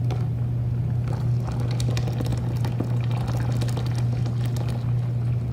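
Blended cucumber juice poured from one plastic bowl into another of frothy juice, splashing and pattering into the foam, over a steady low hum.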